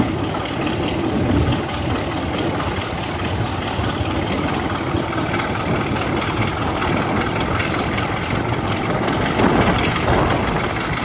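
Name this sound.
diesel locomotive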